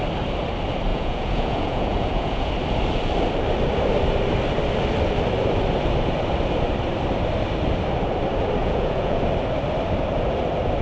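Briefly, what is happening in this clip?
Wind buffeting a handheld camera's microphone in tandem paraglider flight: a steady rushing.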